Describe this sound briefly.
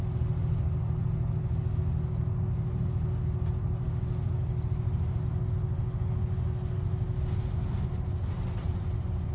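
A bus under way, heard from inside the cabin: engine and road noise make a steady low drone, with a thin constant hum running above it.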